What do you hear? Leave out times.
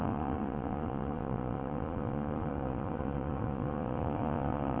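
Pontiac Fiero engine heard from inside the cabin at track speed, with road and wind noise.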